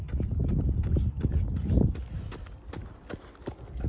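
Running footsteps on an asphalt path: a steady rhythm of shoe strikes with low thuds, loudest as the runner passes close by about two seconds in, then fading as he moves away.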